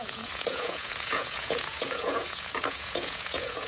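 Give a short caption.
Spices and bay leaves frying in hot oil in an aluminium kadai.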